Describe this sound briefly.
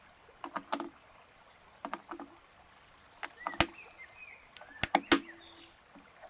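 Plastic building bricks being handled and pressed together.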